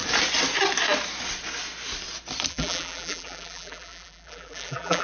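Cardboard box flaps and packing being pulled open and handled, rustling and scraping, with a few sharp knocks around the middle.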